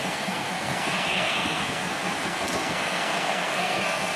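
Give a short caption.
Diesel-electric locomotive no. 4016 running steadily as it hauls a train of passenger coaches along the track, a continuous engine drone with rolling rail noise.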